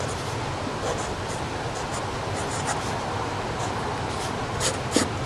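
Micron fineliner pen scratching across paper in short strokes as words are handwritten, with two louder, quicker strokes near the end as a word is underlined twice.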